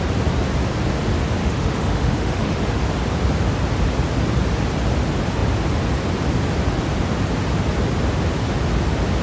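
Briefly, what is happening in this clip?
Steady pink noise: an even, unchanging hiss that is fullest in the low end and thins toward the top.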